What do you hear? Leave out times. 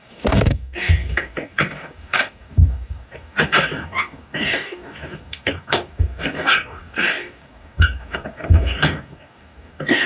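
Handling noises: irregular knocks and clicks.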